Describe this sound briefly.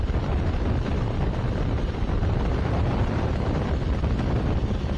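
Steady wind buffeting on the microphone over a Yamaha motorcycle running at cruising speed.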